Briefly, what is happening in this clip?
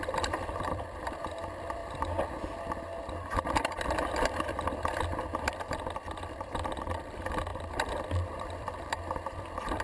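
Mountain bike riding downhill over a dirt trail and onto a gravel road, heard from a GoPro mounted on the bike.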